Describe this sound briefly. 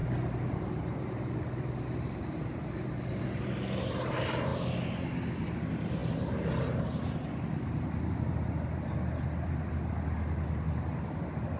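Road traffic: motor vehicles passing one after another, each swelling and fading away.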